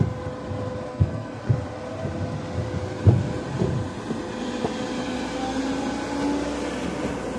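Concrete pump with a built-in mixer running with a steady mechanical hum. Irregular low thumps come through in the first half, and the running noise grows denser from about halfway.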